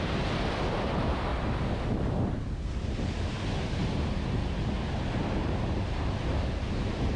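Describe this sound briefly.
Ocean surf washing in and out around the wader's legs, with heavy wind buffeting the microphone.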